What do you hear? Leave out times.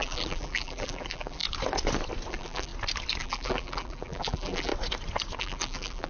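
Close-up eating sounds of a person chewing and biting into food, with many irregular sharp clicks and smacks, some clusters louder than others.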